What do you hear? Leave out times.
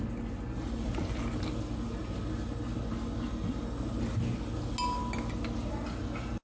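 Metal spoon clinking against glass while sugar is scooped out and added, a few separate clinks, one of them ringing briefly, over a steady low hum.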